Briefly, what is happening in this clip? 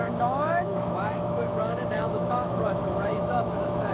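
Automatic tunnel car wash equipment running an empty test cycle: a steady machinery hum made of several held tones from pumps and motors, over the hiss of water spray.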